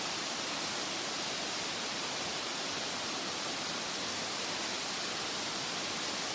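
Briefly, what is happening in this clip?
Waterfall and its stream rushing over rock cascades, a steady, unbroken hiss of white water.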